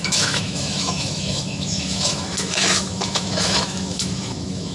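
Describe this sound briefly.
A metal spatula scraping and knocking against the side of a karai (wok) while a thick simmering milk mixture is stirred, in short, irregular clinks and scrapes over a low steady hum.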